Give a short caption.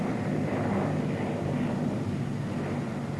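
Twin radial piston engines of a P-61 Black Widow droning steadily as the plane flies past.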